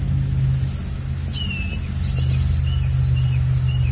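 Outdoor ambience: a steady low hum under a thin, steady high insect drone, with a few short bird chirps about one and a half to two and a half seconds in.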